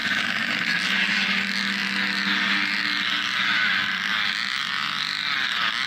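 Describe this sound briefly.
Two-stroke chainsaw running and revving up and down.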